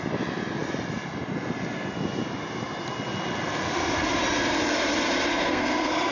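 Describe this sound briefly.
Large-scale radio-controlled MD 500E model helicopter in flight.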